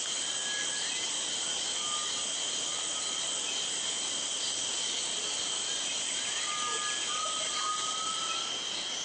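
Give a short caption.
Rainforest ambience: a steady high-pitched drone of insects.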